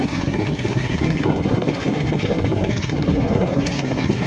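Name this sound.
excavator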